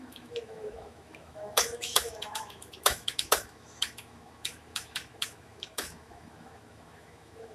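Computer keyboard keys clicking irregularly as text is typed, in short runs with pauses between words.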